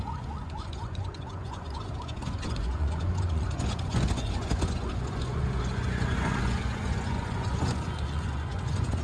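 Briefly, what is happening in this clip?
Busy city street traffic heard from a moving cycle rickshaw: a steady rumble of engines and road noise.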